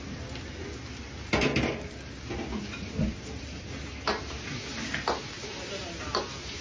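Egg fried rice sizzling in a wok over a gas burner, with a metal ladle scraping and knocking against the wok about once a second as the rice is stir-fried; the sharpest knocks come about one and a half seconds in.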